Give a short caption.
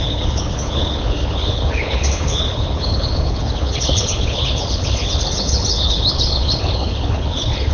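Forest ambience of many birds chirping and trilling, calls overlapping and repeating throughout, over a steady low rumble.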